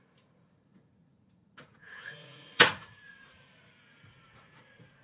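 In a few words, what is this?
power tool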